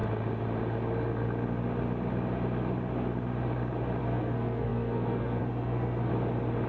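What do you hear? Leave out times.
Cessna 172 Skyhawk's piston engine and propeller droning steadily inside the cabin at approach power, with small shifts in pitch now and then.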